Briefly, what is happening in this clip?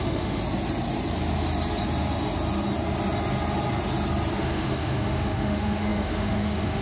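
BNSF freight train's diesel locomotive sounding its multi-chime air horn for a grade crossing: three blasts.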